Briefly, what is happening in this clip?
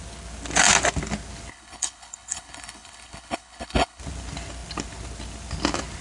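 A person chewing teriyaki beef close to the microphone: soft wet mouth clicks and smacks, scattered and irregular.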